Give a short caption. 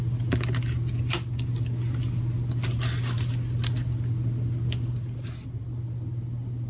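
Steady low hum of a room air-conditioning unit running, with scattered light clicks and small rattles as plastic DIP sockets are fitted into the holes of a circuit board.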